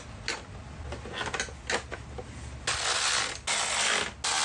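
Tool work on a motorcycle: scattered light clicks and knocks, then from about two and a half seconds in four noisy mechanical strokes, each under a second long, with short gaps between.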